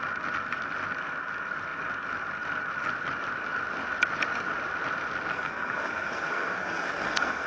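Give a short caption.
Road bike coasting downhill on asphalt: a steady rush of wind on the microphone and tyre noise, with a constant high buzzing tone and a few sharp clicks scattered through.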